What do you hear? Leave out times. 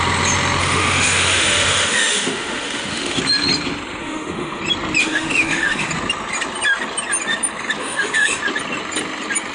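Crawler tracks of a CAT excavator squeaking and clanking as it travels.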